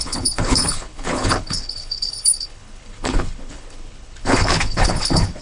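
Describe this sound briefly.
A wire-haired fox terrier and a cat play-fighting on a sofa: scuffling, pawing and thumps.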